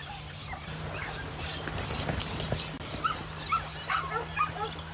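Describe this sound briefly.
Dogs giving short yips and barks now and then, over a steady low hum.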